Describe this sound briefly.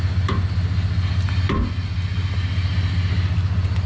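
Delivery truck's engine running steadily with a low drone, with several clunks and rattles over it.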